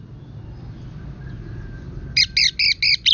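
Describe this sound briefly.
Orange-headed thrush singing with a rough voice: two short rising calls.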